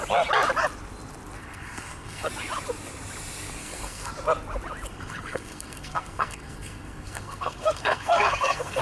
1348 Ottignies-Louvain-la-Neuve - Angry geese
During the time I pick up beer capsules for my neighboor, who is collecting this kind of objects, a huge herd of geese is coming to see me. The birds are very angry : fshhhhhh they said !
Ottignies-Louvain-la-Neuve, Belgium, 15 July 2017, ~08:00